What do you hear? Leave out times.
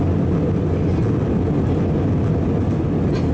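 Steady cabin noise inside an Airbus A320-216: a low, even rumble of its CFM56 engines and the airflow over the fuselage, heard from a window seat.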